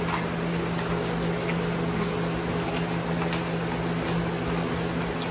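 Pit bull chewing raw whole fish from a bowl: scattered crunches and clicks about once a second, over a steady low hum.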